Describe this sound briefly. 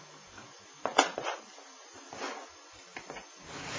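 Scissors cutting through a layer of fabric.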